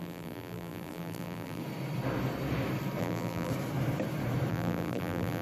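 LG smart inverter refrigerator's evaporator fan running behind the freezer panel, set going by the control board's test mode; a steady whirring that grows louder from about one and a half seconds in, with two light clicks near the end.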